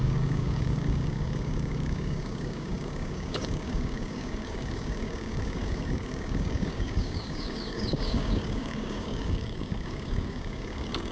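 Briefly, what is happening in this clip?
Wind rushing over the microphone of a moving bicycle.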